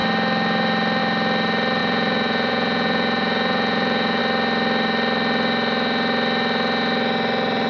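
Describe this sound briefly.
Modified Miele W1 toy washing machine spinning its drum, its motor giving a steady whine.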